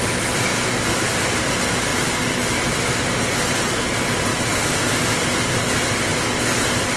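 Steady background hiss with a faint low hum, unchanging throughout, like ventilation or idle machinery running in the room; no distinct event.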